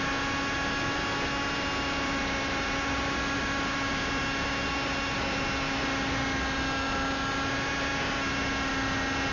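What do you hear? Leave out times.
Model helicopter's motor and rotors running in flight, heard from a camera mounted on the helicopter itself: a loud, steady drone whose pitch drifts slightly now and then.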